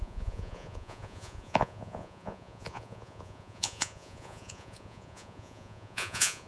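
Scattered quiet clicks and knocks from handling a Work Sharp Ken Onion knife sharpener while its angle guide is set, with a short louder rattle near the end.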